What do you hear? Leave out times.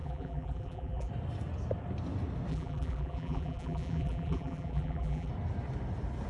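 Steady outdoor street ambience: a low rumble of idling emergency vehicle engines under a faint steady hum, with indistinct voices in the distance.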